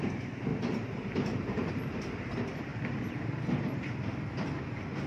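Several calves eating dry chopped straw fodder from a wooden trough: a steady, dense crunching and rustling with many small irregular clicks.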